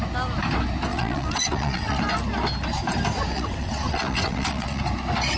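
Crawler excavator (XCMG XE210i) with its diesel engine running steadily, and scattered sharp clanks and knocks across it.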